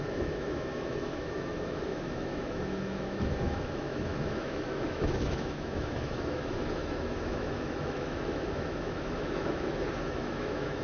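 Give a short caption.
Inside an HTM GTL8 articulated tram on the move.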